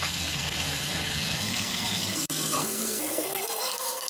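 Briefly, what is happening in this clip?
Butter sizzling steadily in a metal kadhai on a gas flame, with whole spices frying in it for a tadka.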